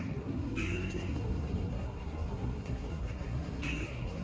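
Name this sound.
bird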